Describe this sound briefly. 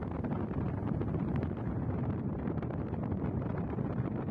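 Wind buffeting the microphone over the steady noise of a car driving along.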